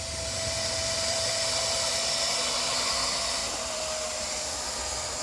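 Suction motor of a wet carpet extractor running steadily as it pulls water out of a soaked mat: a constant whine over a rush of air, dipping slightly in pitch partway through.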